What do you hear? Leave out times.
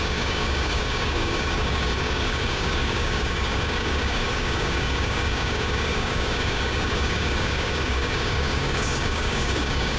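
Steady low rumble with a constant hum of several fixed tones and no distinct events.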